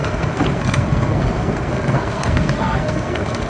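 Steady low rumble of a small open vehicle driving slowly on a gravel road, tyres crunching, with wind on the microphone. A voice says "thank" at the very end.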